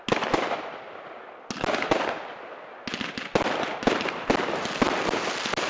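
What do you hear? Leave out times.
Fireworks going off.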